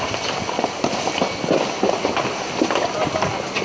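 Footsteps of several people walking on a paved path, faint, irregular clicks of shoes a few times a second.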